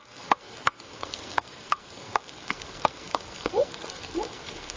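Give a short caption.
A pan frying over a wood fire: a steady sizzle with many irregular sharp pops and crackles.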